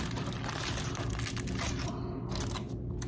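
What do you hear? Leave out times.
Aluminium foil crinkling as a foil-wrapped burrito is handled.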